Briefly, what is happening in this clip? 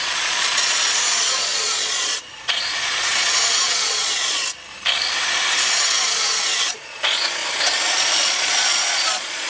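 Angle grinder with an abrasive disc grinding a steel knife blank, a steady high grinding hiss.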